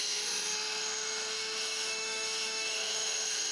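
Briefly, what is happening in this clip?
Electric wet tile saw running steadily with a constant motor whine while a small block of petrified wood is ground against its blade. The grinding hiss rises and eases several times as the stone is pressed in and backed off.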